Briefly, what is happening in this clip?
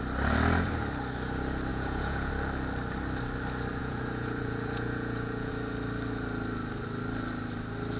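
ATV engine running at low speed as the quad is ridden slowly, with about six brief louder bursts.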